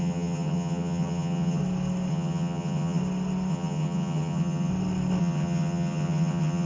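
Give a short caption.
Watchmaker's lathe running under its electric motor and belt drive: a steady hum with one strong low tone and fainter higher tones above it.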